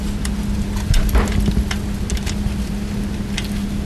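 Light metallic clicks and taps of the oil pickup tube's girdle bracket and hardware being handled and fitted against an LS engine's oil pump, with a louder cluster of clatter about a second in.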